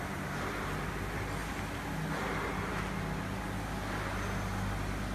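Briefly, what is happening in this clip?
Steady workshop machinery noise.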